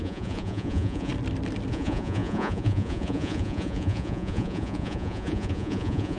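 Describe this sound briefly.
Car driving on a wet road in rain, heard from inside the cabin: a steady engine hum under the hiss of tyres on wet asphalt and rain on the car.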